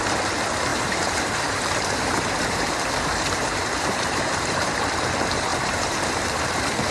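River water rushing steadily over a concrete ledge, a constant even wash with no breaks.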